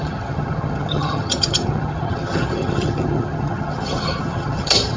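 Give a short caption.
Hand-tool work: a socket ratchet clicking in short quick runs, among scattered sharp clinks and knocks of tools and parts.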